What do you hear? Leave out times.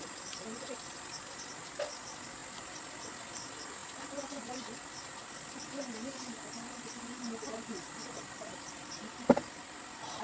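Crickets trilling steadily at a high, even pitch.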